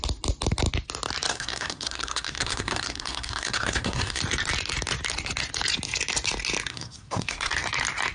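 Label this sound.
fingernail tapping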